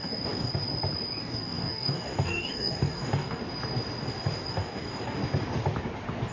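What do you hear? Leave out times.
Container freight wagons rolling past at speed, their wheels clattering rhythmically over the rails.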